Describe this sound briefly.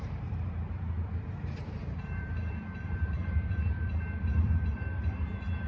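Approaching freight trains' horns blowing several blasts, low and distant, over a steady rumble.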